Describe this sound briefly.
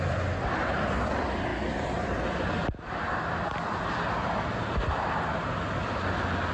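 Steady expressway traffic noise: heavy tractor-trailers and cars passing below, with engine rumble and tyre hiss. A few short bumps stand out.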